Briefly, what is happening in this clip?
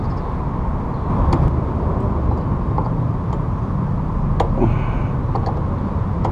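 Scattered small metal clicks of needle-nose pliers and tweezers working the lock clip on a motorcycle footpeg's pivot pin, a few separate ticks over a steady low background hum.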